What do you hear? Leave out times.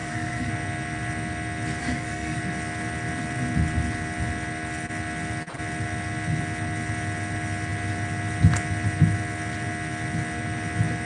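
Steady electrical hum made of several fixed tones.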